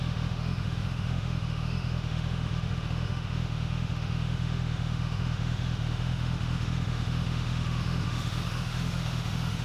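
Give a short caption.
A 2015 Suzuki GSX-S1000's inline-four engine idling steadily through its stock exhaust, with a low, even note that holds without revving.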